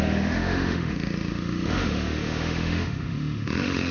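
Kawasaki KLX pit bike's small single-cylinder four-stroke engine running at low revs, its pitch rising and falling a little.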